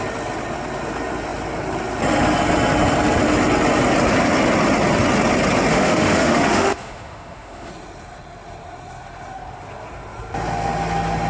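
New Holland T7.270 tractor's diesel engine running as it pushes and packs chopped corn silage with a front leveller and roller. The sound cuts abruptly between takes: louder from about 2.5 to 6.5 seconds in, much quieter for a few seconds, then louder again.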